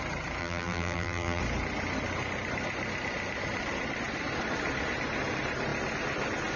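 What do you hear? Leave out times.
Band sawmill running steadily: the machine's motor and spinning band blade give a constant whine.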